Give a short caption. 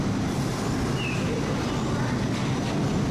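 R62A subway train pulling into an underground station, a steady loud rumble of steel wheels on rail.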